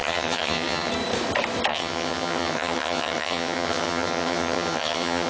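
Keystrokes on a computer keyboard, coming irregularly as a search is typed into a CD-ROM directory program.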